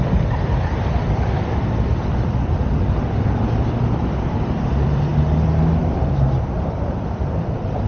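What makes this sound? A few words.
traffic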